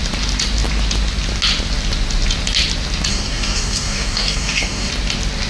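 Ragdoll cat chewing a whole quail: wet, squishy chewing with a handful of sharp crunches at uneven intervals.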